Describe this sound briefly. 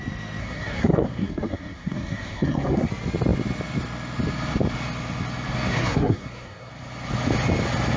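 A 1975 Case 2670 tractor's 8.3-litre six-cylinder turbo diesel running, with a steady high whine over the engine noise.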